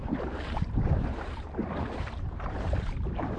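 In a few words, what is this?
wading water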